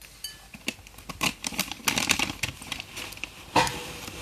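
Wet clicking and smacking mouth sounds from a mouth crammed with marshmallows, spluttering over a bowl. A short breathy burst of muffled laughter comes about four seconds in.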